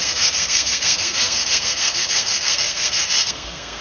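Hand nail file rasping quickly back and forth across a hardened gel nail, about seven strokes a second, shaping the tip of an extra-long stiletto nail. The strokes stop about three and a half seconds in.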